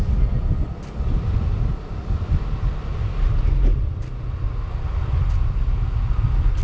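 Wind buffeting the microphone as a low, steady rumble during a bicycle ride, with light sharp ticks about every second and a quarter in the second half.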